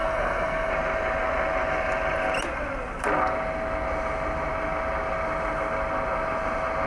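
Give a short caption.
Gear-driven column drilling machine tapping a thread in an aluminium block. A few clicks come first.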